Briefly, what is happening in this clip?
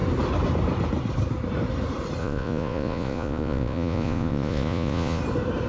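Double-stack intermodal freight train rolling past at close range: steady rumble of steel wheels on the rail, with a steady tone running through it and a few scattered clicks.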